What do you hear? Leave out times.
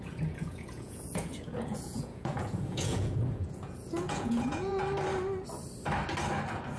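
Dishes and utensils clinking and clattering at a kitchen sink.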